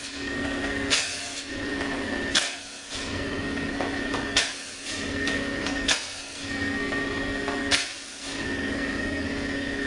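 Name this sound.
hand tool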